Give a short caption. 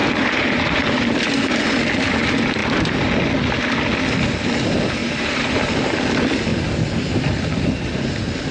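Riding noise of a mountain bike on a dirt trail: steady wind on the microphone with tyre and frame rattle.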